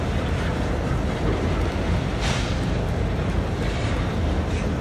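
Diesel freight locomotives running, a steady low rumble, under a steady hiss of rain.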